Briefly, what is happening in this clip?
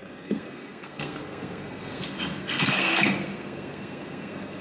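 Hotel room door hardware.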